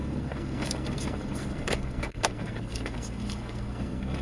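Toyota Land Cruiser FZJ80's 4.5-litre inline-six running steadily as the truck crawls a rough dirt trail, heard from inside the cab, with the body and loose things clicking and rattling over the bumps. One sharp knock about two and a half seconds in.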